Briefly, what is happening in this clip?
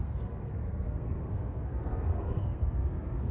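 Steady low rumble of a Joyor F7 electric scooter rolling along a paved path in its slowest mode, 5–7 mph. Birds chirp faintly and often above it.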